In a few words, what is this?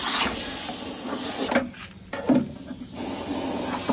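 air gun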